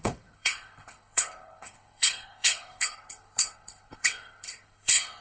Sound effects > Objects / House appliances
Pan Percussion
Sound created hitting metal sieve pan with spoon.
Kitchen, Metal